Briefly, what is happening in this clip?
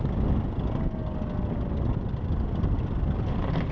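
Steady engine noise and low wind rumble, picked up by a camera on a moving car-top landing platform directly beneath a Piper Cub.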